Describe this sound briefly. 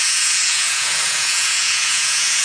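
Baldwin steam locomotive working slowly under steam: a loud, continuous hiss of steam venting low at its sides.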